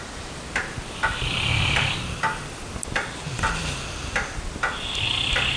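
A sleeping puppy's slow breathing: two long, soft, snore-like breaths, one about one and a half seconds in and one near the end. Faint ticking runs underneath, roughly two ticks a second.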